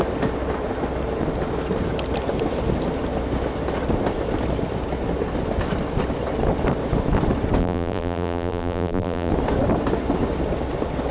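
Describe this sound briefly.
Passenger train running at speed, heard from an open coach window: a loud, steady rush of wind on the microphone, with the wheels clicking and clattering irregularly over the track.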